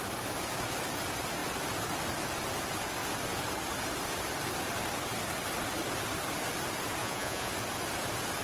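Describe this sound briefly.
Waterfall close by: a loud, steady rush of falling water, even and unbroken throughout.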